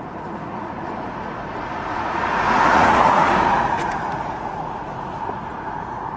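A vehicle passing on the road: tyre and engine noise swelling to a peak about three seconds in, then fading away.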